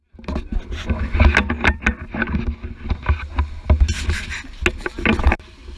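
Handling noise from a small action camera rubbing and knocking against clothing and rock: loud crackling with many sharp clicks over a low rumble. A little before the end it drops suddenly to a quieter, steadier crackle.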